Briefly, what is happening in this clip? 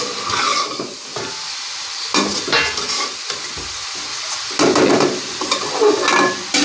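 Metal ladle scraping and knocking against an aluminium pan while chicken and vegetables are stir-fried, over a steady sizzle.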